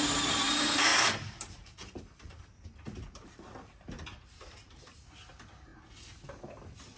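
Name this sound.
cordless drill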